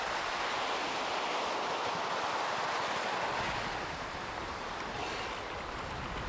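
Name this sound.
surf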